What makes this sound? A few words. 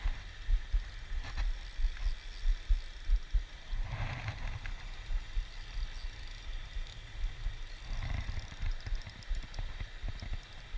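wind noise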